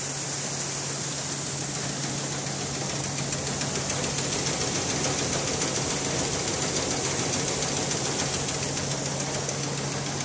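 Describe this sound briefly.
Seed-cleaning machine running steadily while sorting soybeans: a constant hum under an even rush of beans flowing through it and pouring from the outlet chute into a sack.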